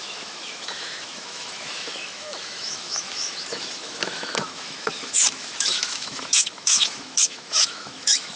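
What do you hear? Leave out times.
Very young puppies squeaking and whimpering as they are handled.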